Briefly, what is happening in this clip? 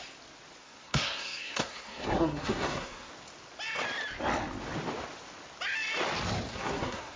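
Steady rain.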